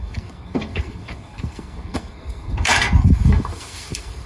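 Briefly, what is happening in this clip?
Metal tools and parts clinking and knocking irregularly, with scattered sharp clicks throughout, as work goes on under the car at the engine and transmission.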